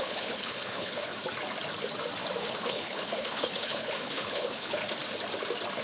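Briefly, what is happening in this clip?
Steady trickling and splashing of water in a koi pond, with small droplet ticks scattered through it.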